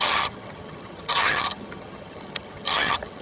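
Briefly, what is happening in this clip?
Footsteps scuffing on rock near the onboard camera's microphone.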